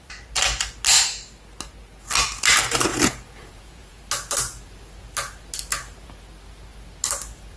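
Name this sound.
magnetic balls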